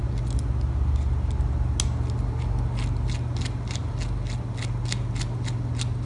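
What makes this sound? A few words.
screwdriver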